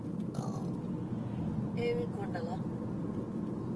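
Steady low rumble of car road and engine noise heard inside the cabin while driving, with brief faint voices about two seconds in.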